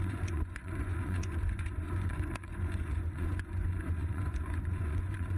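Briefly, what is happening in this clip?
Steady low rumble of wind buffeting and road vibration picked up by a seat-post-mounted GoPro Hero 2 on a moving road bike.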